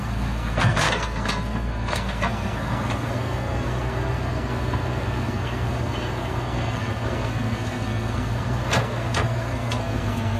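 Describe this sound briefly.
Caterpillar 312B hydraulic excavator's diesel engine running steadily while digging.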